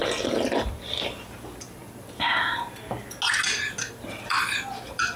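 Close-up eating sounds: a slurp of soup from a bowl at the start, then chewing noises and a few short utensil clicks on bowls.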